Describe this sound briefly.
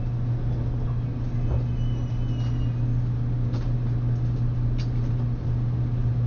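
Steady low hum from an electric express train's onboard equipment as it stands at a platform.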